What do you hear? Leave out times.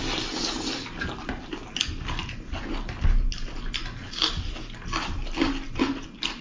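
Two people eating rice and pork-leg dal with their hands off steel plates: wet chewing and lip smacking, with irregular small clicks and scrapes from fingers in the food.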